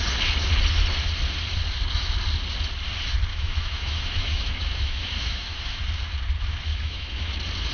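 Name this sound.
skis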